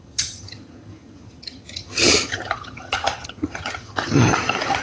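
A sharp click about half a second in, then uneven crinkling, rustling and small clicks of a small cardboard box and packaging being handled as a die-cast toy car is set down into it.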